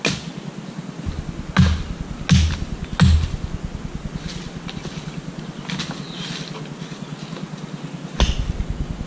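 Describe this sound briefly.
Hatchet chopping sticks of firewood.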